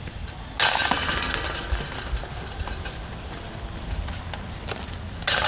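Two tap-in putts landing in a disc golf basket: a sudden metallic chain rattle about a second in and another near the end, each dying away within half a second. Each rattle marks a made par putt.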